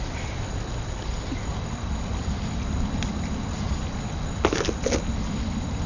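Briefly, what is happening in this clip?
Steady high-pitched trilling of a night insect chorus, crickets, over a faint low rumble.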